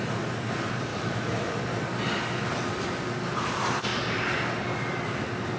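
Steady rumbling background noise of a gym, with a brief click about three and a half seconds in.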